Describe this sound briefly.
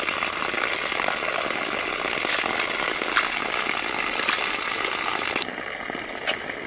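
Steady rush and splash of running water, which changes character abruptly a few times.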